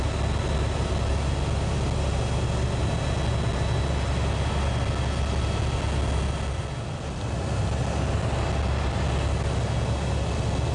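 Helicopter running steadily, heard from inside the cabin: a loud low drone with a high turbine whine held over it, easing off briefly about six and a half seconds in.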